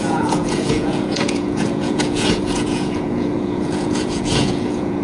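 Kitchen knife cutting soft, ripe tomato on a wooden cutting board: a few faint, irregular slicing strokes and light taps of the blade on the board, over a steady low hum.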